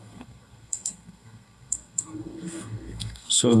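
Computer mouse clicks: a quick pair of sharp clicks about a second in and another pair around two seconds in.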